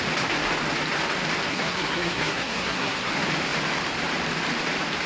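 Steady rain falling on palm trees and leafy garden vegetation.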